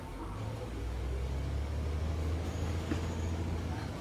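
The Cummins ISM inline-six diesel of a 2000 Neoplan AN440A transit bus pulling under load, heard from inside the passenger cabin: a low, steady drone that grows louder about half a second in and holds.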